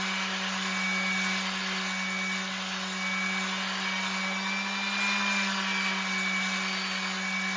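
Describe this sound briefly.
A corded Drillmaster electric palm sheet sander running with a steady hum, its pad rubbing sandpaper over a stainless steel tumbler to scuff off the coating.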